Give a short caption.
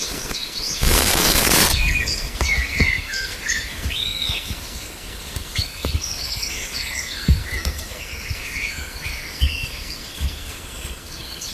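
Small birds chirping and singing in the background, with scattered soft knocks and bumps from handling fish pieces and bowls on a wooden table.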